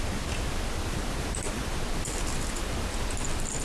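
Computer keyboard keys clicking in scattered short runs of faint ticks as code is typed, over a steady low hum.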